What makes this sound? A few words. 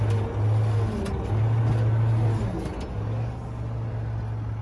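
wheel loader engine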